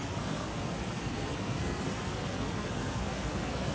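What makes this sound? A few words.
floodwater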